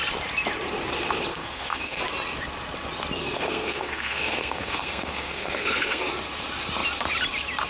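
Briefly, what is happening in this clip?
Dry-hillside ambience.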